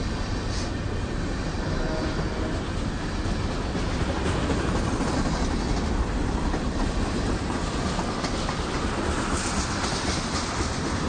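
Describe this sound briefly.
Freight cars of a CSX mixed freight train (covered hoppers, tank cars, boxcars) rolling past close by: a steady, loud steel-wheel rumble on the rails with repeated clicking of wheels over the track.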